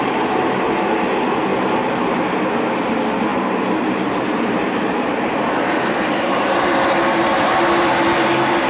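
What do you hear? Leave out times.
Field of NASCAR Xfinity Series stock cars running in a pack around the track.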